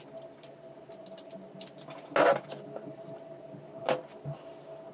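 A few faint clicks and knocks of plastic handling as a USB charging cable is plugged into a plastic airsoft-magazine power bank and a smartphone is set down on the table, the loudest knock about two seconds in.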